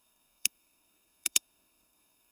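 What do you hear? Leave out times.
Computer mouse clicking against near silence.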